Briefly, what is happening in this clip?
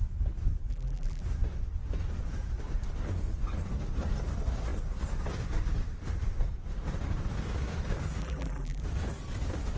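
Freight cars rolling past close by: a steady low rumble of steel wheels on rail, with repeated knocks as the wheels cross rail joints.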